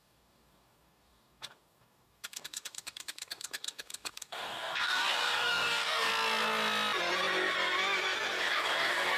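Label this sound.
circular saw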